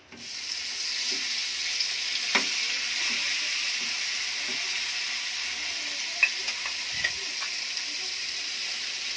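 Salted dried ribbonfish pieces, coated in chilli powder and turmeric, sizzling steadily in hot oil in a pan. The sizzle starts suddenly under half a second in, with a few light clicks and taps.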